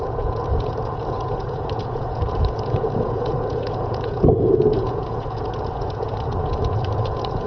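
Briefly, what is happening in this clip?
Muffled underwater sound picked up by a camera below the sea surface.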